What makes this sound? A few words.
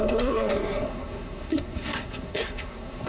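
pouring water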